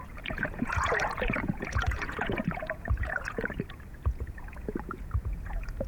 Vltava river ripples amongst stones, Prague, Czechia - Vltava river ripples heard slowly crossfading from above to below water
With normal ears it is rather difficult to hear the river Vltava at Braník as traffic noise from the autobahn on the opposite bank continuously drowns out most smaller sounds including water ripples, rowing boats and kayaks. However at some spots mini waves breaking on stones at the river's edge are audible. This track was recorded simultaneously above (normal mics) and below water level (a hydrophone). At the start ripples and traffic noise are heard, which slowly crossfades into the gloopy, slopy underwater world, where the traffic is no longer audible.
Praha, Česko, 7 April 2022